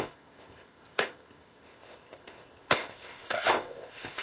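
Cardboard box being handled on a tabletop as its lid is lifted off the inner box. There are a few separate sharp knocks and taps, with two or three close together near the end.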